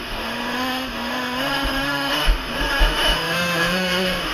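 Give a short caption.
Off-road dirt bike engine at race pace, its pitch repeatedly rising and dropping back with the throttle, with sharp thumps scattered through as it rides over rough, rocky ground.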